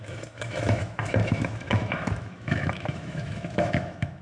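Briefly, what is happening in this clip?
Kitchen utensils knocking and clinking against cookware and dishes in a string of sharp taps.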